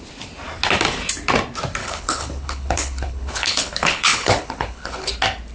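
Magnetic false-eyelash kit being handled: a string of irregular small clicks and rustles as the lashes are taken out of their case.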